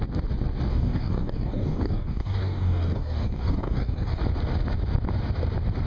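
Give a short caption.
ATV engine running steadily under way on a gravel road.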